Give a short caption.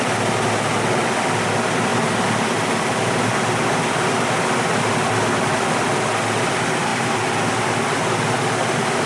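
Steady rushing of aquarium water, an even hiss that does not change.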